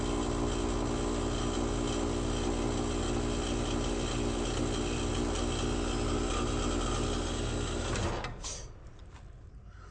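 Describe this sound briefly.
Air-conditioner condensing unit with compressor and condenser fan running, a steady hum.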